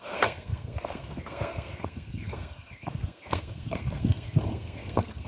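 Footsteps, a few irregular steps, mixed with knocks and rubbing from the handheld camera.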